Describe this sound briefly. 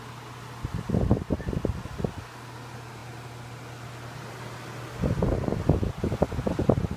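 1980s Super Deluxe Envi-Ro-Temp 12-inch oscillating desk fan running on medium with oscillation: a steady motor hum under the rush of air.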